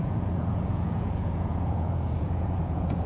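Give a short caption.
Steady low rumble of road traffic.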